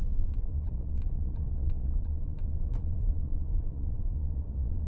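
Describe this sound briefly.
Car engine idling at a stop.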